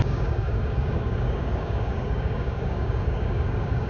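Steady low rumble and hiss of a car interior, with no distinct events; the sound changes abruptly just after the start, where one recording cuts to another.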